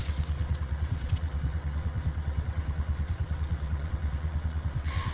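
A small engine idling: a low, steady rumble with a rapid even pulse of about eight to ten beats a second. A brief higher-pitched sound comes near the end.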